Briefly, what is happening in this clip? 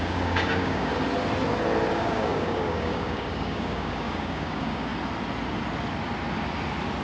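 Steady diesel engine noise from a TMS9000 truck-mounted crane lifting a concrete wall panel, mixed with passing street traffic.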